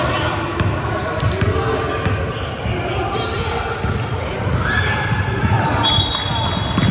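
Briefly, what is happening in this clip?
A basketball bouncing on a hardwood gym floor, with indistinct shouting and chatter from players and spectators, echoing in a large hall.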